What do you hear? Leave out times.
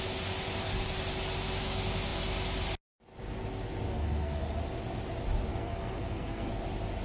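DIY epoxy-granite CNC vertical mill drilling an aluminium block under flood coolant: a steady spindle hum and the hiss of coolant spray.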